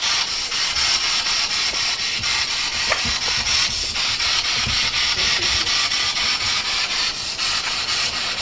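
Steady high-pitched hiss with no voices, broken by one sharp click about three seconds in.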